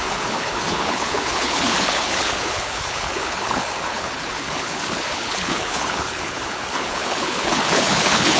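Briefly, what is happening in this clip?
Shallow sea surf washing in and out around the feet.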